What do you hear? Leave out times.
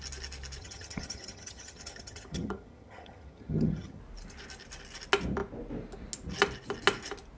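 Screwdriver and syringe working at the fill port of a liquid CPU cooler's radiator.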